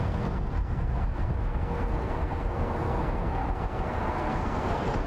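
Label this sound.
car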